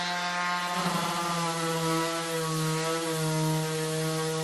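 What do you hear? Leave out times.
Cordless DeWalt random orbit sander sanding a pine board.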